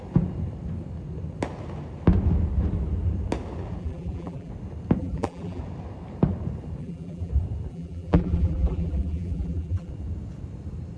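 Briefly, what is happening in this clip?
Aerial firework shells bursting.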